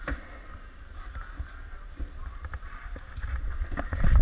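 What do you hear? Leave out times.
Doubles luge sled running down an ice track, heard from onboard.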